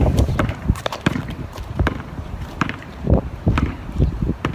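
A basketball being dribbled and bouncing on asphalt, with sneaker footsteps from running players: irregular thumps, one to two a second, the loudest near the start and about two-thirds of the way in.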